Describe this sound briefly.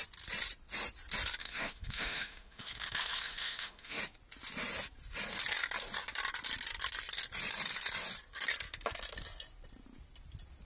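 Rapid metallic clicking and clattering of tools and wheel nuts.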